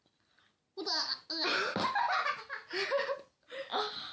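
Girls laughing hard, starting about a second in, with a short sharp click near the middle.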